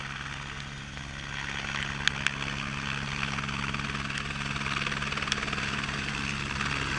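Helicopter coming in to land, its rotor and turbine running with a steady low hum that grows louder from about one and a half seconds in as it nears. Two sharp clicks a little after two seconds in.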